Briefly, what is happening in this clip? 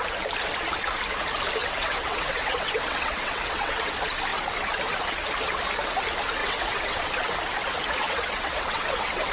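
Stream water flowing steadily, an even rush of running water flecked with small splashes and trickles.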